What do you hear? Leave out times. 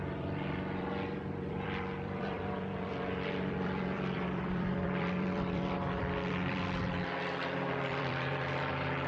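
Propeller aircraft flying over.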